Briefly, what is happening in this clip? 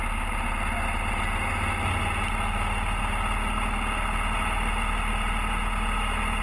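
Motorcycle engine running steadily while riding along the road, with constant wind and road noise.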